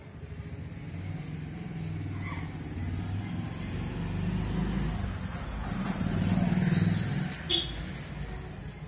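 A motor vehicle passing: its low engine rumble builds over several seconds, is loudest about six and a half seconds in, then fades away. A single sharp click comes just after the peak.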